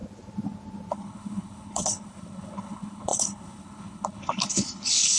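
Computer mouse button clicks: two sharp press-and-release clicks about a second and a half apart, then a few fainter ticks, and a short hiss near the end.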